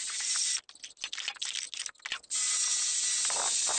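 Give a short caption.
A wire wheel brush on a cordless drill scrubbing the surface of a cast aluminium-bronze ingot gives a steady, high scratchy hiss in several runs.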